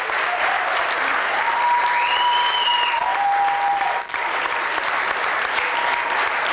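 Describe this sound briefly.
Large audience applauding steadily, with a few drawn-out pitched calls rising above the clapping.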